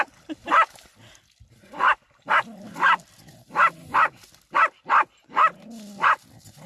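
A dog barking repeatedly: about a dozen short, sharp barks, with a pause of about a second after the first three.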